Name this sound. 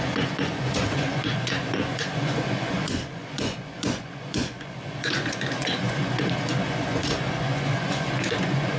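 hammer on anvil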